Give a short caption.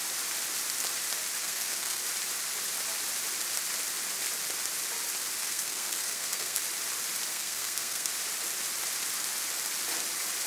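Soft rain falling steadily, an even, unbroken hiss of drops that is brightest in the high end.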